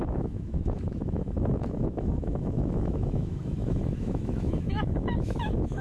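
Strong wind buffeting the microphone: a loud, steady low rumble. A person's voice cuts through briefly near the end.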